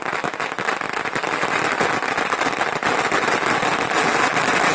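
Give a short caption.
Long strings of red paper firecrackers exploding on the road in a loud, continuous, rapid crackle.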